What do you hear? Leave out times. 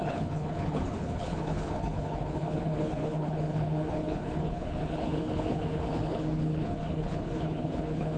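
Sangi Railway 270-series narrow-gauge electric train running, heard from inside the car: the traction motors and gearing whine, several tones drifting slowly up and down in pitch as the speed changes, over a steady rumble of wheels on rail.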